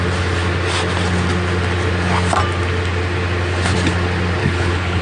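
Oracle cards being handled as one card is drawn from the deck: a few soft card slides and one sharper snap about halfway through, over a steady low hum.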